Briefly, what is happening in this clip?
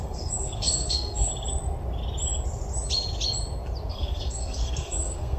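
Small birds chirping and calling over and over in woodland, short high notes following each other in quick succession, over a faint, steady low rumble.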